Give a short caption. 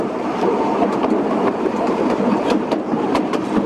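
Narrow-gauge steam train running, with a steady rumble and clatter heard from aboard.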